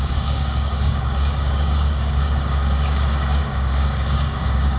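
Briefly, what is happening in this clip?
Shantui crawler bulldozer's diesel engine running steadily under load as the dozer pushes rock and soil fill with its blade.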